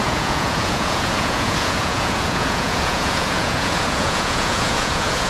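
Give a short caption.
River rapids rushing steadily through an open channel between ice and snow, a constant wash of water noise; strong current at the drop keeps this stretch from freezing.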